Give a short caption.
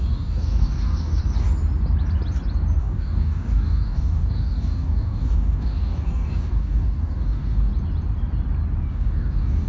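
Outdoor ambience: a steady low wind rumble on the microphone.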